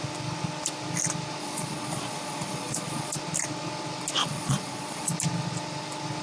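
Irregular clicks and taps of a computer mouse and keyboard over a steady low hum, with one louder knock about four and a half seconds in.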